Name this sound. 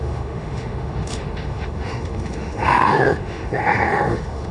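dog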